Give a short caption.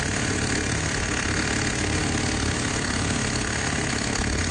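Air impact wrench hammering without a break on the stub-axle nut, drawing the hub into a new wheel bearing.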